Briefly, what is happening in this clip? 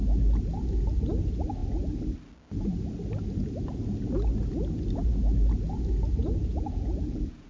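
Bubbling, gurgling water with many small pops, mostly low in pitch.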